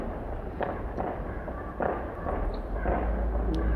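Distant fireworks going off: a string of faint bangs at irregular intervals, roughly one every half second to second, over a steady low rumble.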